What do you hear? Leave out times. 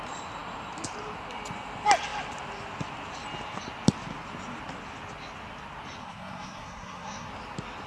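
Steady outdoor background of a football training pitch with faint, indistinct voices, broken by a handful of short, sharp knocks of footballs being kicked.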